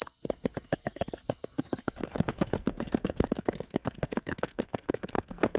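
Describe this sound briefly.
A shrill, steady high tone sounds in two long blasts.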